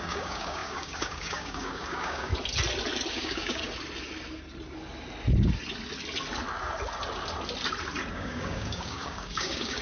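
A hose pouring water into a shallow pool in a plastic tank: a steady splashing trickle, with water dripping off a plastic lily pad. A short, loud, low thump about five and a half seconds in.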